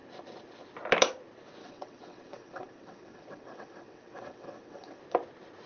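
A hand-turned clear plastic cam disc pushing a wooden Jenga-block slider up and down gives light scraping and small wooden ticks. There is a loud knock, doubled, about a second in, and another sharp click near the end.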